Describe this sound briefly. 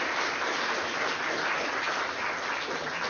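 Audience of a dinner hall applauding.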